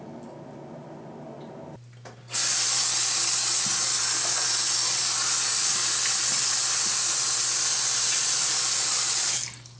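Bathroom sink faucet turned on about two and a half seconds in, water running as a loud steady hiss over cupped hands into the basin, then shut off abruptly about nine and a half seconds in.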